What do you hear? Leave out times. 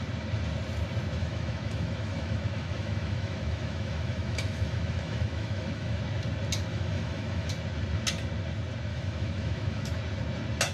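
Water at a rolling boil in a wok on a gas burner, a steady bubbling rumble.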